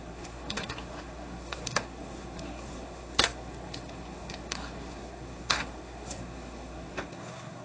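B&G bulb duster being squeezed by hand to puff dust over seedlings: a scatter of short sharp clicks and puffs, irregular and a second or more apart. A steady low hum underneath stops about seven seconds in.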